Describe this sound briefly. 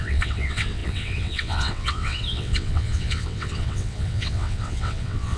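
Birds chirping and calling.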